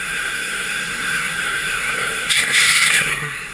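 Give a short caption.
Ski-Doo Summit XP snowmobile's two-stroke engine running at high revs.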